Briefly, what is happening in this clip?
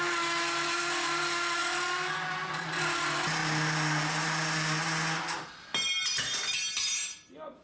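Handheld electric power tool working on steel rebar in two runs.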